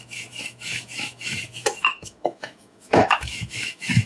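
Wooden rolling pin rolling out oil roti dough on a floured countertop: quick back-and-forth rubbing strokes, several a second, with a few sharper knocks, the loudest about three seconds in.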